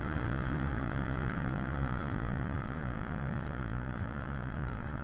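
A steady high test-tone beep cuts off a moment in. A steady hiss of road and wind noise from a moving car's dashcam follows.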